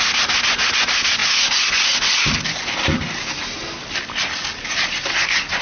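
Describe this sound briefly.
Hand sanding sponge rubbed along the grain of a white-primed, black-glazed oak cabinet door in rapid strokes.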